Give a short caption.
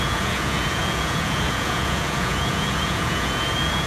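Engines running steadily with a continuous low rumble.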